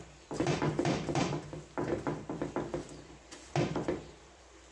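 Honda ATC185S seat foam being handled and pressed by hand on a metal-topped workbench, making a series of knocks and thumps. Several come in the first second and a half, lighter taps follow, and another thump comes near four seconds in.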